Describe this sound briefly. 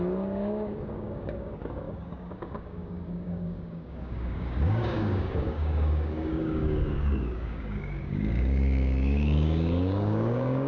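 BMW M2s with Akrapovic exhausts accelerating hard in several separate runs, the turbocharged straight-six's note climbing through the revs each time.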